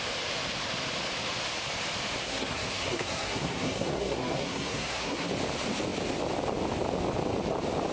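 Steady loud rush of river water flowing beneath a suspension footbridge, mixed with wind buffeting the microphone.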